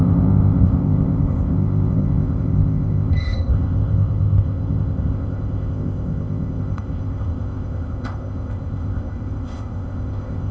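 CAF Urbos tram heard from inside, running along the track with a steady low rumble of wheels and drive that eases off as it slows for a stop. A short beep sounds about three seconds in.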